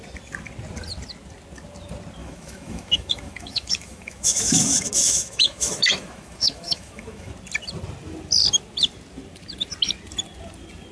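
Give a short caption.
Young wild chickens clucking and giving short high calls while pecking rice from a hand, with scattered sharp clicks of beaks on grain and pavement.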